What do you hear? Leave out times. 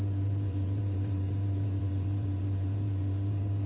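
Cabin noise of a Sukhoi Superjet 100's PowerJet SaM146 turbofan engines in the climb after takeoff: a steady, loud low drone with several constant tones above it.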